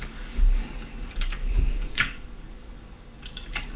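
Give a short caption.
Computer keyboard keys and mouse buttons clicking in irregular clusters as Blender shortcuts are entered.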